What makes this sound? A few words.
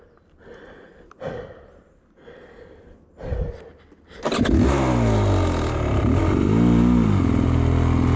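dirt bike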